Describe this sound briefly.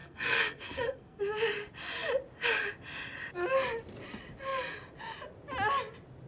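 A woman in labor gasping for breath in quick, ragged pants, about a dozen breaths, many of them broken by a short, high whimper.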